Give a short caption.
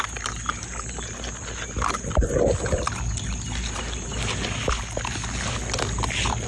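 Several puppies eating from their food together: scattered chewing clicks and snuffling.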